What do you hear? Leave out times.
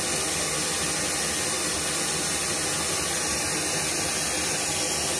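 Pink noise from the BSR 4000XR equalizer's built-in generator playing through loudspeakers: a steady full-range hiss across the whole 20 Hz to 20 kHz band.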